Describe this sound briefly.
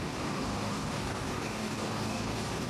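Kubota utility vehicle's engine running as it drives past close by inside a concrete-lined tunnel, over a steady din of tunnel machinery.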